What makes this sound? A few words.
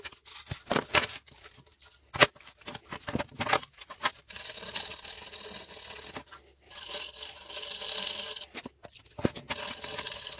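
scraping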